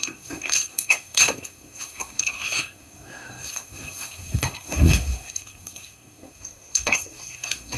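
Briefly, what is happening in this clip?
Close-up chewing and mouth sounds of someone eating luchi (soft puffed fried bread).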